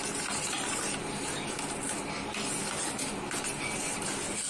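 A metal spoon stirring milk and kharwas powder in a steel tin, clinking lightly and irregularly against the sides as the lumps are worked out.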